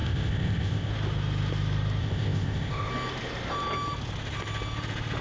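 A vehicle engine runs steadily and eases off about three seconds in, as a reversing beeper starts up, sounding a short high beep about once a second while the vehicle backs up.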